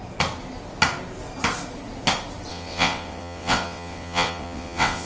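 A ball bounced again and again on the flat face of a wooden cricket bat: nine sharp taps in an even rhythm, about one every two-thirds of a second.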